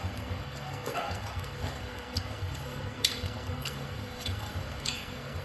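Monkeys biting and chewing pieces of mango, with a few short clicks, the sharpest about halfway through.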